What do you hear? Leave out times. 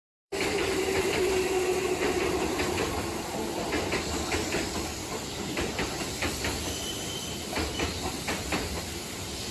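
Keihan 8000-series trains passing at a station: the wheels clatter over rail joints in a rapid run of clicks over a steady rumble.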